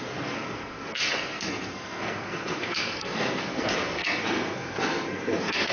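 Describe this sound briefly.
Scattered sharp clicks and knocks at uneven intervals, a dozen or more, a few of them louder than the rest.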